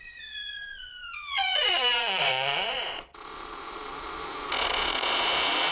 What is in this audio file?
Sound effects > Objects / House appliances
Creaky Door — Dry Metal Hinges (Open & Close, Indoor)
Interior door with extremely dry metal hinges producing sustained creaking sound. #0:00 Door opens slowly with metallic creak (6 seconds). #0:06 Door closes with similar prolonged creaking (7 seconds). The unlubricated hinges create continuous metal-on-metal friction. Recorded indoors at close range. Total duration 13 seconds. Unprocessed recording, edited only for consistent intensity. Perfect for horror, suspense, or abandoned building atmospheres.